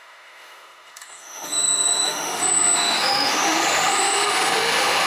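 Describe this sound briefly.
Bridgeport milling machine: a few light clicks.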